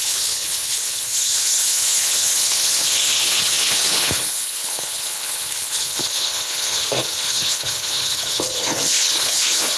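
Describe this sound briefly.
Onion, tomato and chilli-powder masala sizzling in oil in an aluminium kadai, with a slotted spatula stirring it and clicking and scraping against the pan.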